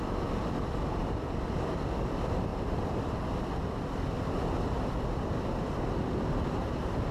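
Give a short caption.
Heavy wind noise buffeting the microphone of a Yamaha 250 dual-sport motorcycle at road speed, with its single-cylinder engine running steadily underneath.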